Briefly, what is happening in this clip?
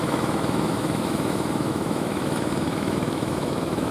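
A fishing boat's engine running with a steady drone across the water, over the wash of waves.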